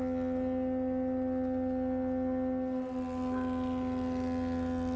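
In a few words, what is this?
planer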